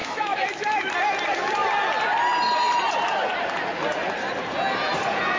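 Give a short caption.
Many overlapping voices of coaches and spectators shouting and calling out across an arena.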